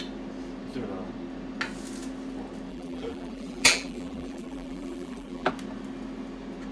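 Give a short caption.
Kitchen clatter over a steady hum.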